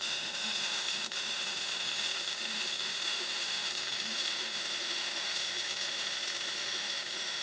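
Spool-gun MIG arc welding a lap joint in 1.2 mm aluminium plate with 0.8 mm wire on an R-Tech MIG180: the arc runs steadily and stops near the end. The welder judges this setting a little cold, needing slightly more power or slightly less wire.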